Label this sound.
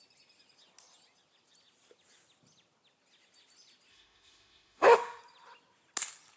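gunshot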